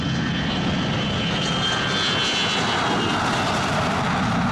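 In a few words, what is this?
jet engine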